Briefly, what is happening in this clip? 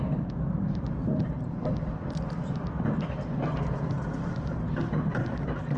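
Alpine mountain coaster cart running along its track.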